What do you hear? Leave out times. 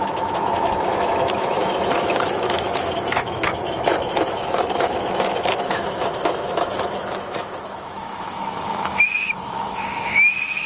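A live-steam garden-railway locomotive and its small freight wagons run and rattle over the track, with many sharp clicks.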